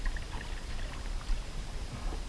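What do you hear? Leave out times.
Small waves lapping against the plastic hull of an outrigger fishing kayak, with scattered small clicks and knocks from tackle being handled, over a steady low rumble.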